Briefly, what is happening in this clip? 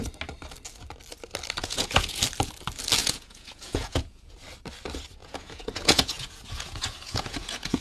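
A blaster box of Panini Hoops Premium Stock basketball cards being opened by hand: cardboard and pack wrappers crinkling and tearing, with irregular crackles throughout.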